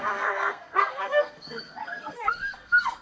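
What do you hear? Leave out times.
A harnessed dog team barking, yelping and whining in high, wavering cries, almost without pause.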